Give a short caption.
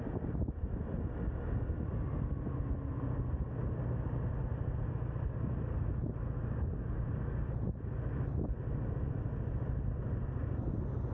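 Vespa scooter engine running steadily on a ride, mixed with road noise and wind rushing over the microphone.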